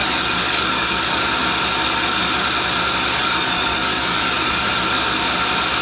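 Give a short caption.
Cincinnati No. 2 tool and cutter grinder running: the wheel is grinding a hardened lathe center true while the motorized work head spins the center. It makes a steady, even whir with several steady tones and no change in level.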